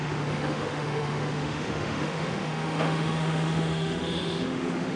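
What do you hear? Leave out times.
Tata city bus engine running as the bus drives off through standing floodwater, its hum slowly fading as it moves away.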